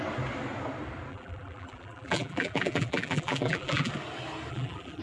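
Hands handling wiring and plastic parts on a refrigerator's freezer evaporator: rustling at first, then about a second and a half of quick, sharp plastic clicks and clacks around the middle as parts are fitted back.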